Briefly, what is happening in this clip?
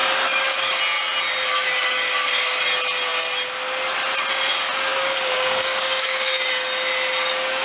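Handheld electric grinder working an aluminum skid plate: a steady high motor whine under a harsh grinding rasp that eases off briefly now and then as the wheel lifts from the metal.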